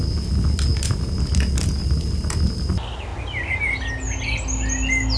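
Wood burning in a wood stove, crackling with a few sharp pops over a steady high whine. About three seconds in, this cuts to small birds chirping repeatedly in a pine forest.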